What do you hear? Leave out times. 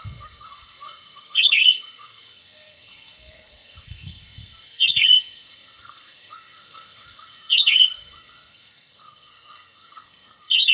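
Sooty-headed bulbuls (kutilang) calling.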